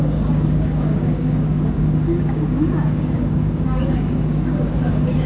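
Steady low hum of a busy indoor hall, with faint voices talking in the background that grow a little more noticeable in the second half.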